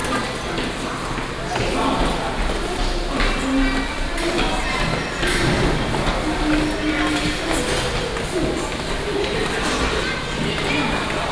沙鹿火車站, Shalu District, Taichung - to the station exit
walking in the Station, From the platform to the station exit, Footsteps
Taichung City, Taiwan, 27 February 2017